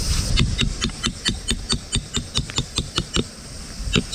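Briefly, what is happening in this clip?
A VASTLAND 2023 short peg hammer driving a metal tent peg into the ground.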